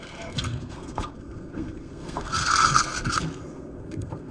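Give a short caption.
Spinning fishing reel being cranked.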